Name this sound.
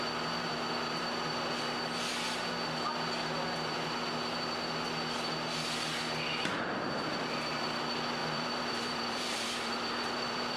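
machine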